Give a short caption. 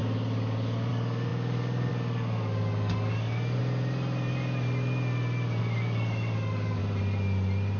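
Jeep rock crawler's engine running low.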